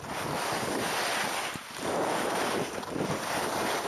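Wind rushing over the microphone of a skier's camera, mixed with the hiss of skis sliding on packed snow during a downhill run. It swells and eases, dipping briefly about two seconds in.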